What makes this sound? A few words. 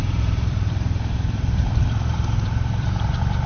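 engine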